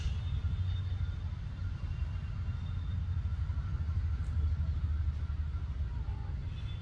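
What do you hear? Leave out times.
Alexandrine parakeets squawking.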